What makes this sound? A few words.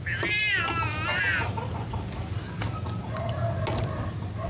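animal call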